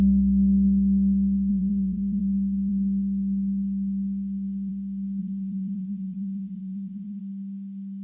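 A single low, steady tone with faint overtones, slowly fading away. A deeper rumble beneath it stops about seven seconds in.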